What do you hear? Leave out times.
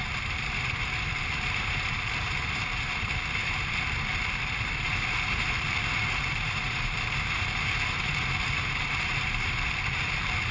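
BMW R1200RT flat-twin motorcycle cruising at steady speed, its engine and the wind rush blending into one loud, unchanging noise.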